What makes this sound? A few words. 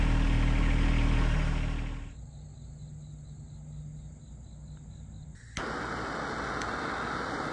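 tractor engine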